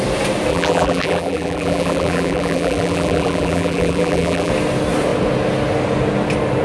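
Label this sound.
punch press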